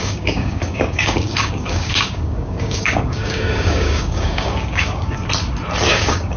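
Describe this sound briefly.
Close-up eating sounds: wet chewing, lip smacks and slurps, irregular and continuous, as chicken curry and rice are eaten by hand.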